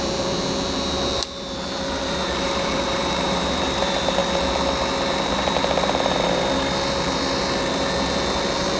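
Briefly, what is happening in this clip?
Ryobi battery-powered caulk gun's electric motor and gear drive running with a steady whine as it pushes out polyurethane adhesive.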